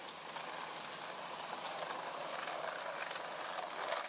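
Skateboard wheels rolling over pavement, a steady rolling hiss.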